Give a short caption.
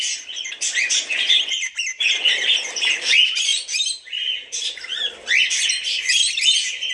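Pet cockatiels chirping and chattering in bouts of quick high calls.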